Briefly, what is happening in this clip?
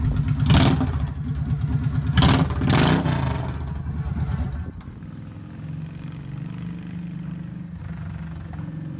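Honda Shadow 750 V-twin engine running through a custom exhaust made from a Shadow 750 ACE head pipe, idling with about eight sharp throttle blips.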